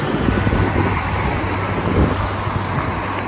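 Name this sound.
wind noise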